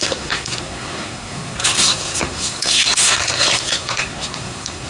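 Paper strips rustling and crinkling as they are handled, with scattered light clicks, mostly from about two to four seconds in.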